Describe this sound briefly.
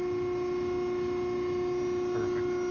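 Betenbender hydraulic squaring shear running with a steady, even hum while its back gauge is driven back toward zero.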